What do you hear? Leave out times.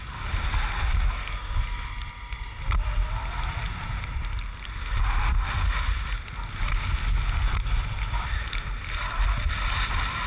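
Wind rushing over a moving skier's action-camera microphone, with the hiss and scrape of skis sliding on packed snow.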